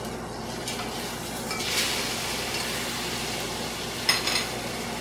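Steak sizzling hard as it sears on high heat in a skillet, the pan smoking, with a wooden spoon stirring butter sauce in a second pan. The sizzle flares louder about one and a half seconds in, and a brief sharper noise comes near the end.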